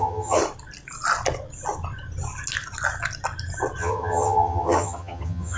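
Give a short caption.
Close-miked chewing and biting of crisp raw onion: irregular wet crunches and mouth clicks.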